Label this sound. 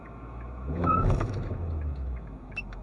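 car engine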